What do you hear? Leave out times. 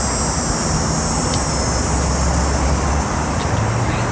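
Steady high-pitched drone of insects shrilling in the summer garden vegetation, with a faint low hum underneath.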